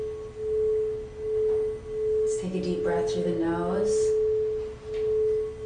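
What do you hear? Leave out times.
Quartz crystal singing bowl sounding one steady, pure tone as its rim is rubbed.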